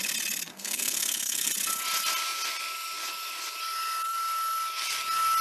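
Vacuum nozzle sucking dust off a freshly engraved MDF board: a steady airy hiss, with a high steady whine joining about two seconds in and starting to drop in pitch at the very end.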